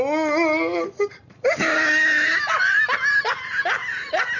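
A person's voice holding a long wavering note, then, about one and a half seconds in, laughter: a run of short 'ha' sounds, each falling in pitch.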